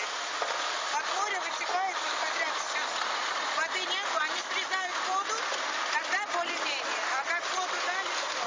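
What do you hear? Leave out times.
Steady rush of sewage water pouring out of an opened manhole onto the street, with voices over it.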